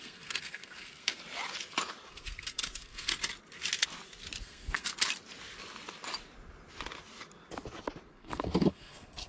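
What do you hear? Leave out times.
Camping gear being unpacked and handled: rustling and crinkling of bags and pouches, with irregular clicks and knocks of the cook kit.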